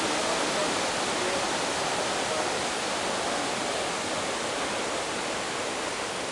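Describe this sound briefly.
Double Waterfall: a steady rush of water pouring down a wide stepped rock cascade.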